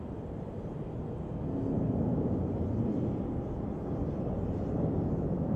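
Jet engines of a twin-engine airliner at takeoff power during lift-off and climb: a steady low rumbling noise that grows louder about one and a half seconds in and then holds.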